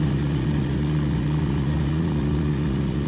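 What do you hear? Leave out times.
Harley-Davidson Road King's fuel-injected Twin Cam 88 V-twin running at a steady cruise.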